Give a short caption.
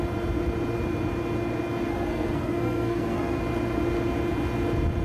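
Steady drone of rooftop machinery running nearby.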